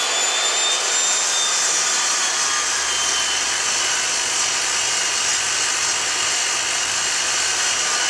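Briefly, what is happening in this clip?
Electric angle grinder grinding down a steel bushing sleeve seized onto a control arm rod held in a vise.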